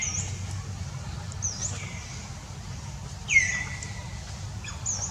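Baby monkey giving several high-pitched squeaking calls, each sliding sharply down in pitch and then holding briefly, the loudest about three and a half seconds in.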